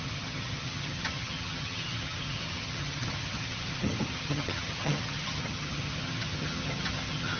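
Two footsteps on wooden deck stairs, about a second apart a little past the middle, over a steady hiss with a low rumble.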